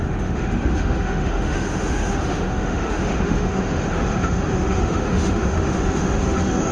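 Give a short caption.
Tracked earth-moving machine working: its diesel engine runs steadily under the clatter of the crawler tracks.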